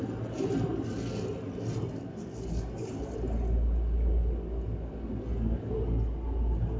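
ATR 72 turboprop engine and propeller running while the aircraft taxis, heard from inside the cabin: a steady drone with a whir. A deep rumble comes in about two seconds in.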